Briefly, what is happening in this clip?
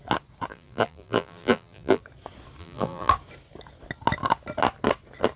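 Close-up chewing of edible chalk and white clay paste.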